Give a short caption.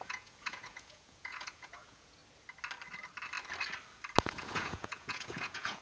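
Dogs play-fighting on a concrete floor: scuffling and scratching of claws and paws in short flurries.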